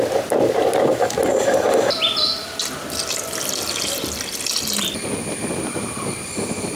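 Thick curry with colocasia leaf knots stirred with a wooden ladle in a metal pot, wet squelching and scraping for about two seconds. Then a thin ground-masala paste is poured in with a splashing pour, and a few bird chirps are heard. After about five seconds there are steady high-pitched outdoor tones.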